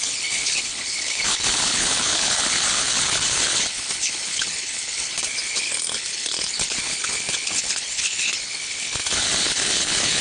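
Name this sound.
angle grinder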